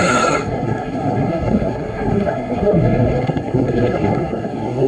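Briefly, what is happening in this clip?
Scuba diver breathing through a regulator underwater.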